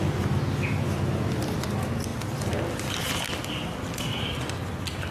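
Low, steady room noise with scattered faint clicks, one sharper click about three and a half seconds in, and a few brief, faint high chirps.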